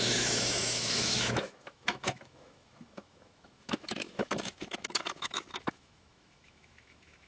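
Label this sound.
wood lathe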